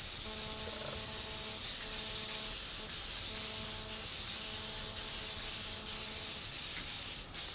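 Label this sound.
spray can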